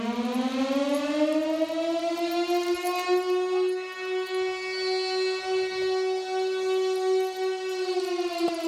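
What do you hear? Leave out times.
Fire siren sounding a slow wail for a fire alarm call.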